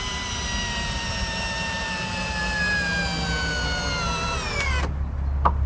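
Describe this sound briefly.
Power drill running in three bursts: a short one with stepped changes in speed.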